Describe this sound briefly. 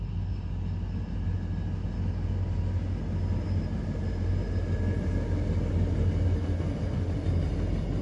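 Passenger train passing.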